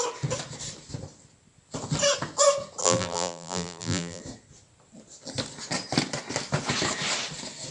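Two bulldog puppies, an Old English Bulldog and a French Bulldog, at play: brief high puppy vocal sounds mixed with scuffling and knocking as the larger puppy paws and tugs at a sneaker. The sounds come in irregular spurts, with short pauses.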